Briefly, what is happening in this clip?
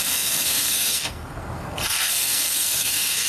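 Steam hissing hard from a steam injector on a fire-tube boiler while it is being started, the steam spilling out around its overflow before it takes up water.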